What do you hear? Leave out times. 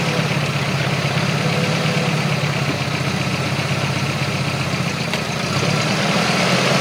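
Engine of a lifted Toyota pickup running at low revs while the truck crawls slowly over steep, rooty ground.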